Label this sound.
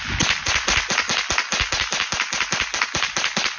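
rifle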